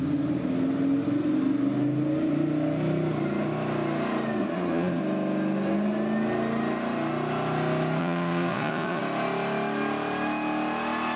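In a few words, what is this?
engine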